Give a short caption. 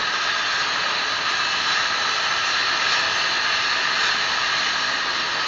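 Sawmill saw ripping a teak log lengthwise, a steady hissing machine noise.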